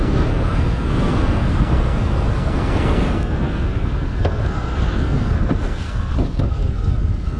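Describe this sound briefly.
Heavy wind buffeting the microphone, with water rushing past a windfoil board.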